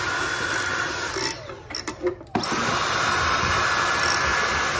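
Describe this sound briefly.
Cordless stick vacuum running with a steady whine.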